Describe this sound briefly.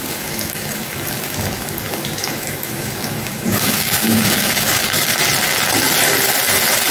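Onion, garlic and green chillies sizzling in oil in a metal kadai, with a metal spatula scraping and clicking against the pan as they are stirred.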